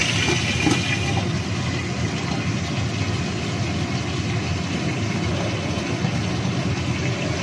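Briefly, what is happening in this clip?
Pieces of small shark sizzling and spattering in hot cooking oil in a wok as they are laid in one by one, with a few sharp taps.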